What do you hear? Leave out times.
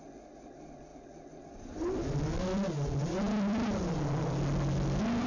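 FPV quadcopter's brushless motors and propellers, heard through its onboard camera.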